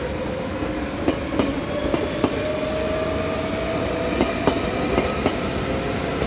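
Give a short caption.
Electric trains moving through a station. An NS double-deck train's traction motors whine in several tones that keep rising in pitch as it accelerates, while the Fyra V250 high-speed train rolls in alongside. The rumble of wheels on rail.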